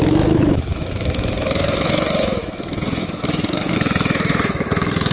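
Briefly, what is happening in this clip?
Motorized drift trike's small engine running and revving as the trike slides.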